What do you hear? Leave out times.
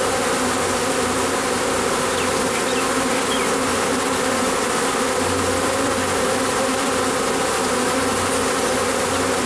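Steady buzzing hum of a honeybee swarm, many bees flying around and crowding the entrance of a swarm trap as the swarm moves in.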